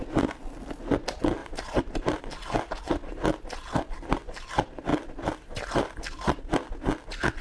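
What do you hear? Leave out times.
Close-up crunching and chewing of mouthfuls of freezer frost, a dense run of crisp crackles, along with a metal spoon scraping and scooping the frost in a metal pot.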